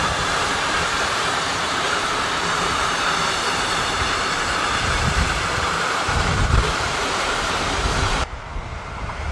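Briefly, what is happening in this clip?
Freight trains of container and tank-container wagons rolling past: steady wheel-on-rail rolling noise with faint whining tones and a few low thumps.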